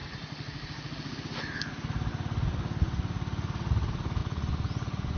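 Wind buffeting the microphone: a low, fluttering rumble that grows louder about one and a half seconds in.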